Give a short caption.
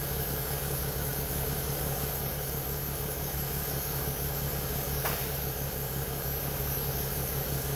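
A diesel engine drones steadily while shelled corn pours from a grain cart's auger spout into a grain trailer.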